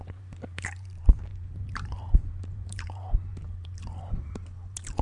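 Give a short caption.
Wet mouth sounds made right at a microphone: quick, irregular clicks and smacks of lips and tongue.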